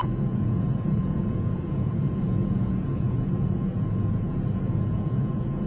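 A short, loud test-tone beep, then a steady low rumble.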